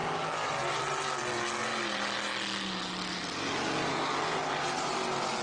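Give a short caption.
Racing powerboat engines running flat out on a race course, several engine notes overlapping, their pitch bending as boats speed past.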